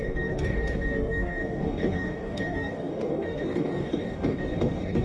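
Clicks from a Whirlpool Duet front-load washer's cycle selector knob and control-panel buttons as they are worked through the service diagnostic tests, a burst of them at the start and scattered ones after. Under them run a steady high tone, which fades out about three seconds in, and a steady low hum.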